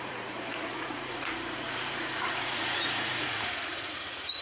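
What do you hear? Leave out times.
A motor engine running steadily.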